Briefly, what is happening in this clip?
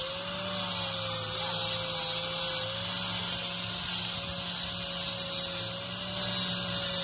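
Handheld electric angle grinder running with an abrasive disc against a small metal part: a steady motor whine that sags in pitch and recovers again and again, over a grinding hiss.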